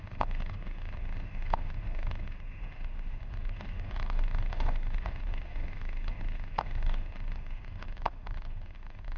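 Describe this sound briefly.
Car driving slowly along a dirt road: a steady low rumble of engine and tyres on loose earth.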